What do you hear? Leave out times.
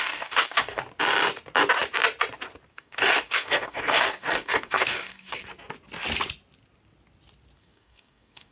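Inflated rubber balloon handled and squeezed in the hands.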